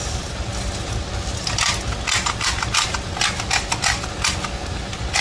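Pepper being shaken out of a shaker over the pan of corn: a run of sharp clicks, about four a second, starting about two seconds in, with two more near the end.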